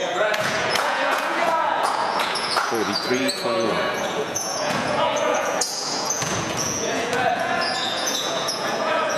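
Basketball game in a gymnasium: the ball bouncing on the hardwood floor with repeated sharp knocks, and players and spectators calling out, all echoing in the large hall.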